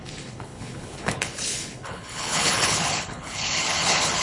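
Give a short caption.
Fabric window shade being pulled open by hand.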